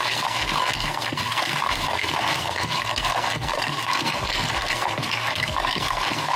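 Whole pecan halves, wet with an egg-white mixture, tossed by hand in a plastic mixing bowl: a dense, continuous clatter of nuts clicking against each other and the bowl.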